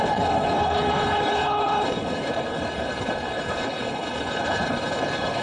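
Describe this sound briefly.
Train horns sounding: several long horn notes, one falling slightly in pitch.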